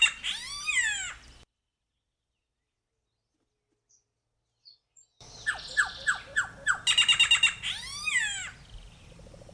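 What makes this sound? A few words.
cacique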